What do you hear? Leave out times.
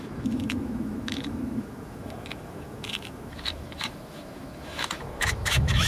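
Sharp plastic clicks and clacks of gear being handled: a hard case's latches snapping open and small parts opened and clipped together.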